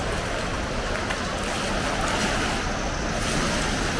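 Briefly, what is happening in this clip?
Floodwater of a swollen river rushing over and past a submerged trail, a steady wash of moving water.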